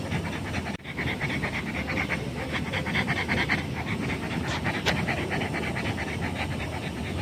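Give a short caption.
Pug panting with its tongue out: faint, quick, steady breaths.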